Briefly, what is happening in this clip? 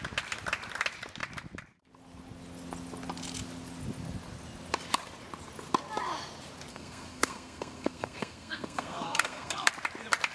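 Tennis match on a hard court: sharp hits of racquet on ball and footsteps, with short voices among them.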